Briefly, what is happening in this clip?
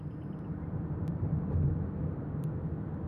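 Steady road and engine noise heard inside a moving car's cabin, a continuous low hum with a few faint clicks.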